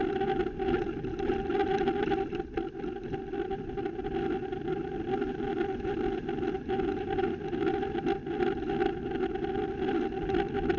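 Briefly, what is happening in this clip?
Steady wind and road noise on a bicycle-mounted camera's microphone while cycling in city traffic, with a steady hum under it and a few light knocks.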